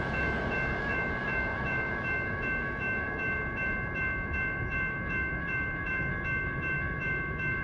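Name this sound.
crossing bell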